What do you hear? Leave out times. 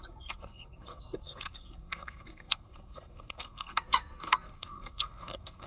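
Close-up eating sounds: chewing and wet mouth smacks of a man eating braised fish.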